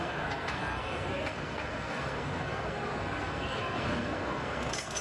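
Scooter assembly-line factory noise: a steady machinery hum with scattered metallic clinks, and a brief flurry of clinks about four and a half seconds in.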